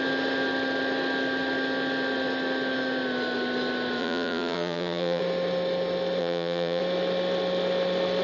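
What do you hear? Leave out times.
Electric motor and propeller of a radio-controlled model plane, heard from an onboard camera, running at a steady high whine.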